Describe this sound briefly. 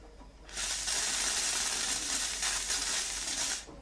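Lelit PL92T steam wand hissing as the steam valve is opened and shut.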